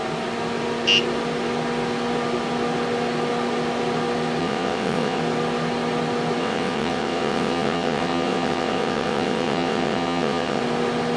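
TRS-80 Model 16B computer running as it restarts and loads: a steady electric hum from its motors and fan, with one short click about a second in.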